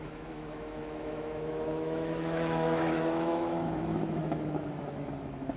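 A motor vehicle passing close by in street traffic: its engine note swells to a peak about three seconds in, with a rush of road noise as it goes past, then fades away a little lower in pitch.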